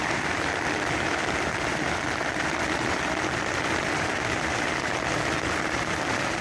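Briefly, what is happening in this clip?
Heavy rain pattering steadily on an umbrella overhead, a dense even hiss of drops.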